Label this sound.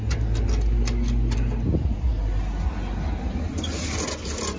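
keys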